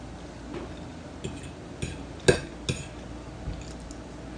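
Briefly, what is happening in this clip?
Metal fork tapping and scraping against a ceramic dinner plate: a handful of light, separate clinks.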